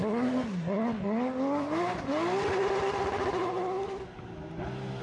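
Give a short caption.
Porsche 911 rally cars' flat-six engines at full throttle, one car after another, revving hard with the pitch climbing and dropping again and again through gear changes and lifts.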